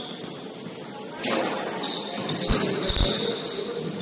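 A basketball bouncing on the court: a thud about one and a half seconds in, then two or three more near the end, with a thin high squeak held through the second half.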